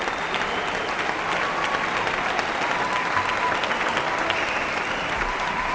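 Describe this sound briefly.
Large concert-hall audience applauding steadily after a performance, a dense patter of many hands clapping.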